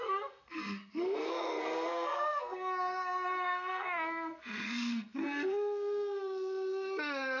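A young girl screaming in a series of long, loud, held notes at a steady pitch, a dinosaur-like scream, with quick gasping breaths between them about half a second in and again near the middle.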